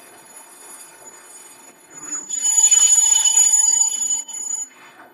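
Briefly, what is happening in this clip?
Eizan Electric Railway Deo 700 series railcar running.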